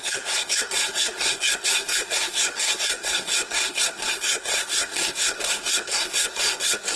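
Hand hacksaw cutting through 1/8 by 3/4 inch flat steel bar stock held in a vise: a steady run of quick, even back-and-forth rasping strokes, with a faint steady metallic ring under them.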